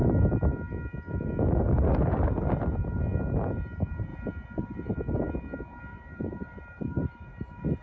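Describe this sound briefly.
Railroad warning bell ringing with a steady high tone, over gusty wind noise on the microphone.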